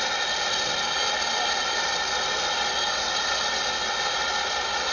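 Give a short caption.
Steady loud hiss of steam from a P class 0-6-0 steam tank engine.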